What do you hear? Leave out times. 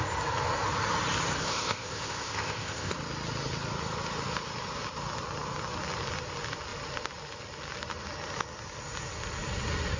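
Boeing 737 jet engines running as the airliner taxis and lines up on a wet runway.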